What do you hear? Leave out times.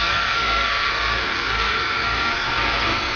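Align 600 Nitro RC helicopter's two-stroke glow engine and rotor spooling up.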